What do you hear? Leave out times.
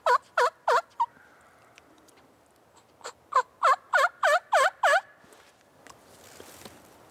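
Turkey yelping, close and loud.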